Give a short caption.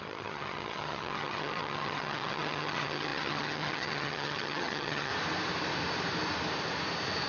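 Freight train hauled by an Sr1 electric locomotive rolling past, its long string of covered Gbls/Gbln wagons clattering over the rails.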